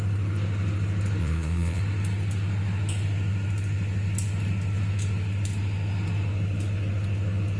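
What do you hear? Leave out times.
A steady low electrical hum, one unchanging pitch with a weaker overtone above it, with a few faint ticks scattered through it.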